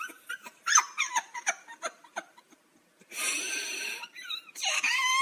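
A person crying theatrically: short sniffs and sobs, then a high wail rising near the end.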